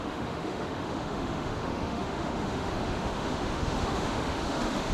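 Small waves washing steadily over a shallow rocky shore, with wind rumbling on the microphone.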